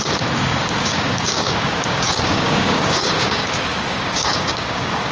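Newly lit wood fire burning with a steady hiss and irregular sharp pops and crackles, about one a second.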